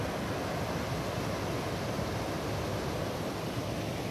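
Mountain stream cascading over boulders: a steady rushing of water.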